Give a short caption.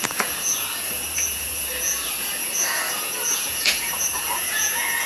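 Scattered sharp knocks of a knife striking a cutting board, about ten in all at uneven gaps.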